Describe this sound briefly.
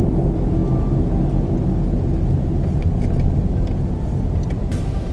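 Cabin noise of a 2016 Honda Civic EX on the move.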